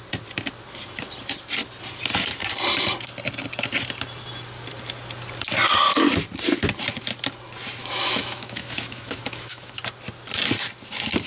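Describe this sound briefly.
Screwdriver prying at the snap-fit plastic casing of a Dyson vacuum battery pack.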